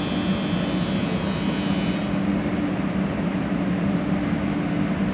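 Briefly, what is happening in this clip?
A 500-series Shinkansen humming steadily while it stands at the platform.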